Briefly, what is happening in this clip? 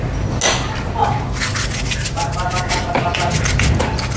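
Stiff brushes scrubbing an old electric drill's greasy metal housing and parts in a basin of liquid: a wet, scratchy bristle scrubbing with frequent small clicks and clinks of metal parts knocking together.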